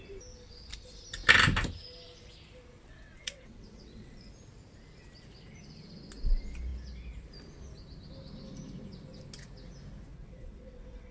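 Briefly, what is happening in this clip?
Birds chirping in the background, with small sharp clicks and taps from pliers and a screwdriver working the metal clips off an old lamp's back plate.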